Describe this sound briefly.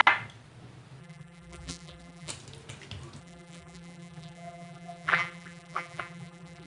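Hands patting, pressing and stretching msemen dough thin on a granite countertop: a run of quick, soft slaps and taps.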